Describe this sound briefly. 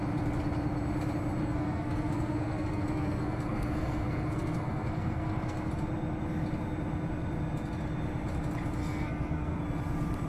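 Solaris Urbino 18 articulated city bus heard from inside the passenger cabin while it drives.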